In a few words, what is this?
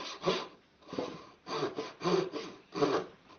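hand saw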